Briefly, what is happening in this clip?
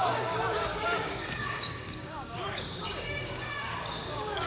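Basketball dribbled and bouncing on a hardwood gym floor during a game, amid players' and spectators' voices, all echoing in a large hall.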